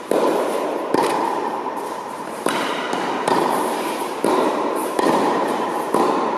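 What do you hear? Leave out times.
Tennis balls being hit back and forth in a rally.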